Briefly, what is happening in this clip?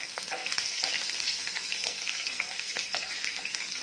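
Green chillies, ginger and curry leaves sizzling in hot oil in a nonstick frying pan, with a wooden spoon stirring and scraping against the pan in irregular light knocks.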